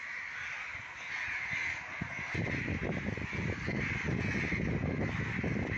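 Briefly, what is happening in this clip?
A continuous chorus of birds calling, shrill and unbroken.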